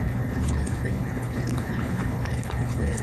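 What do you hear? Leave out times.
Kitten suckling milk from a nursing bottle's rubber nipple: small wet clicks and smacks from its mouth on the nipple.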